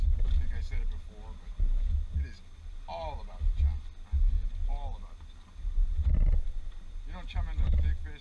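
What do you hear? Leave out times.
Gusty wind buffeting the microphone.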